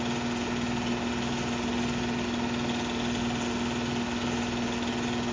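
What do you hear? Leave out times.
16mm film projector running: a steady mechanical whirr with a constant low hum, unchanging throughout.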